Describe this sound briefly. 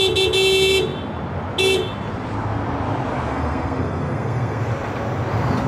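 Car horn honking in a quick series.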